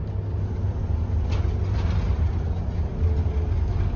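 Scania N230UD OmniCity bus's diesel engine running with a steady low drone as the bus drives along, heard from inside the passenger saloon with road noise. A brief click about one and a half seconds in.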